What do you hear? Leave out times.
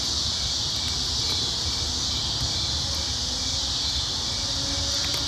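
Steady chorus of night insects such as crickets, with a faint regular chirping pulse running through it and a low rumble underneath.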